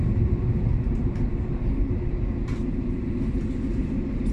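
Matterhorn Gotthard Bahn passenger train running along the line to Zermatt, heard from inside the carriage as a steady low rumble. A few short faint clicks from the running gear come through it.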